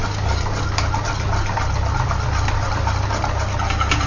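Wire whisk beating thick millet-and-yogurt batter in a bowl, a quick stream of soft irregular wet scrapes and ticks as the wires go round, over a low steady hum.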